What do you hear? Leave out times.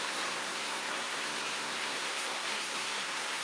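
Steady, even rushing hiss with no pitch or rhythm, like heavy rain or running water, holding the same level throughout.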